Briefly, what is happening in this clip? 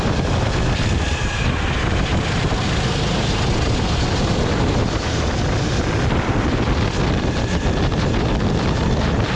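Kart engine at racing speed heard from an onboard camera, its pitch rising and falling with throttle through the corners, largely covered by wind buffeting the microphone.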